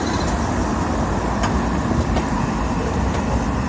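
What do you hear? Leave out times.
Steady road traffic: cars driving on the streets below.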